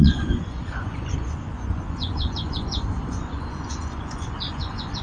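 A small bird singing two quick phrases of five or six high chirps each, the first about two seconds in and the second near the end, over a faint steady outdoor background. A brief low rumble at the very start is the loudest sound.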